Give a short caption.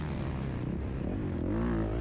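Motocross bike engine heard from the rider's position, revving up and falling back again and again as the throttle is opened and closed through the corners and straights of a dirt track.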